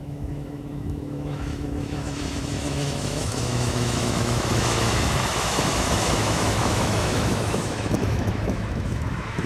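A road vehicle passing: an engine hum, then a rush of tyre and road noise that swells in the middle and fades near the end, over a steady low wind rumble on the microphone.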